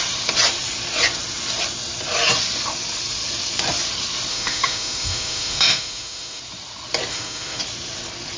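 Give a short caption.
Metal spoon stirring and scraping a thick mashed-carrot mixture in a nonstick frying pan, in short repeated strokes over a low frying sizzle.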